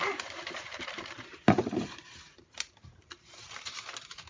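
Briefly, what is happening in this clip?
Folded paper name slips rustling and crinkling as a hand stirs them inside a bucket.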